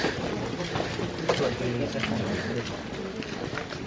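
Indistinct talking from several people walking together, with a few light knocks that may be footsteps.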